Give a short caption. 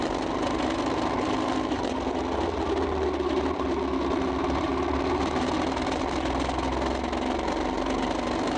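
Royal Enfield Himalayan's single-cylinder engine running under way, its pitch rising and falling with road speed, over a steady low rumble of wind.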